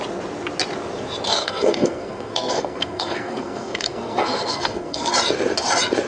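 Metal spoon clinking and scraping against a bowl while eating, a scatter of sharp single clicks.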